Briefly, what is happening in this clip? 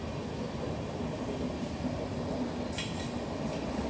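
Indian Railways express train of LHB coaches passing close at speed: a steady rumble and rattle of wheels on rail.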